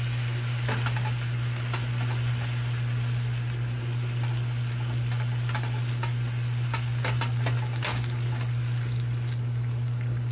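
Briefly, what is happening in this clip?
Ground beef sizzling as it browns in a skillet.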